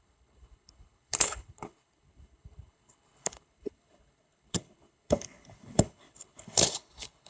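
Scattered sharp clicks and taps of hard plastic and small tools being handled on a desk, about six in all, the loudest about a second in and several close together near the end, with quiet between.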